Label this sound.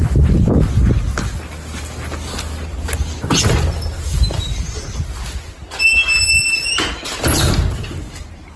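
door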